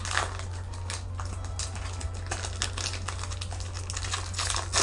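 Foil booster-pack wrapper crinkling and tearing as a Pokémon card pack is handled and opened, a scatter of small irregular rustles and clicks over a steady low hum.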